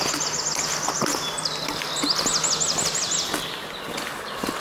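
A walker's footsteps, sharp clicks roughly twice a second, over a songbird singing two quick runs of repeated high arching notes in the first part.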